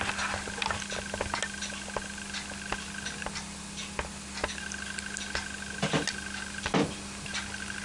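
Mamod toy showman's engine running on compressed air: a steady low hum under scattered light clicks and ticks, with a louder knock about six and a half seconds in.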